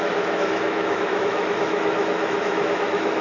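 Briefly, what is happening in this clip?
1952 Monarch Series 60 engine lathe running steadily with a constant drone and a couple of held tones, its tool taking a taper cut under the power compound (angular) feed.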